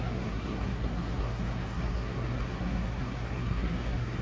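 A steady low mechanical hum with a few constant droning tones over an even hiss, unchanging throughout.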